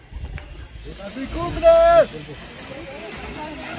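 A person's voice calling out once, about two seconds in, over faint voices in the background.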